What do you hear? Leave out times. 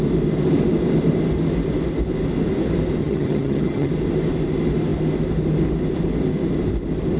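Jet airliner cabin noise heard from inside a Southwest Airlines Boeing 737 rolling and taxiing after landing: a steady rumble from the engines and airframe, with a faint steady whine above it.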